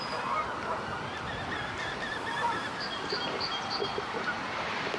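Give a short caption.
Birds calling outdoors: goose-like honking among quicker, high, repeated chirps.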